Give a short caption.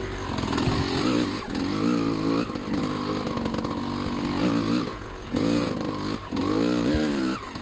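Dirt bike engine under way on a trail.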